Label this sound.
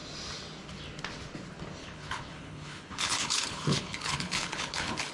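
paper rustling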